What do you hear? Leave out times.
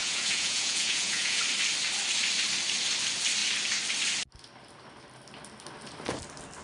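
Rain falling hard, a steady loud hiss.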